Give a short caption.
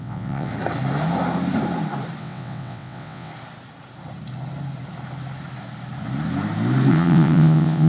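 Ford Ranger pickup's engine revving under load in deep mud.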